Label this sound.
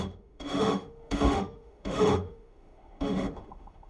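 file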